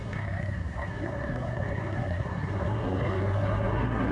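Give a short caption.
An approaching CC 201 diesel-electric locomotive.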